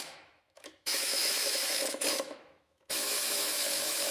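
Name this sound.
electric ratchet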